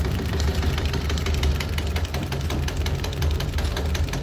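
Diesel injection pump test bench running a Mazda T3500 fuel injection pump: a steady motor hum under a rapid, even ticking from the test nozzles firing into the measuring cylinders.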